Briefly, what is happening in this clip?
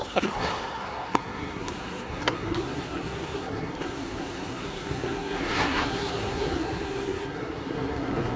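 Fast-forwarded audio of a bicycle ride: a jumble of wind and road noise.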